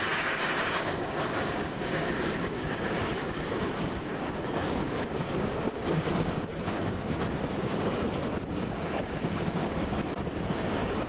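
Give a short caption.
Steam-hauled passenger train running, heard from a coach window: a steady rumble with the wheels clicking over the rail joints.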